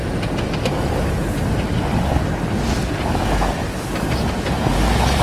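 UAZ Patriot SUV's engine running under load as it pushes forward through deep snow, with wind buffeting the microphone.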